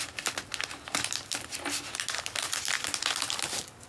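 Plastic snack packaging crinkling and crackling in irregular bursts as a bag of setsubun roasted beans is handled and rummaged through.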